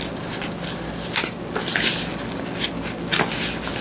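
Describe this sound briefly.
A folded paper instruction leaflet being opened out by gloved hands: paper rustling and crinkling, with scattered sharp crackles.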